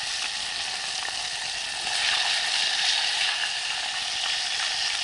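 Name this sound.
frying pan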